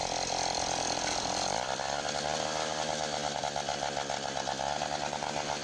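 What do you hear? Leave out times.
80cc two-stroke motorized-bicycle engine running under way, with a buzzing note.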